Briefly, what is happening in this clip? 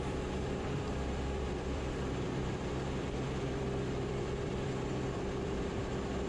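Bobcat T650 compact track loader's diesel engine running steadily as the machine drives on its rubber tracks, with a steady whine above the engine note.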